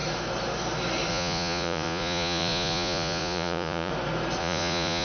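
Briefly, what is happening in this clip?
Belt grinder running as a pair of laminated-wood razor scales, glued together, are ground to shape against the belt.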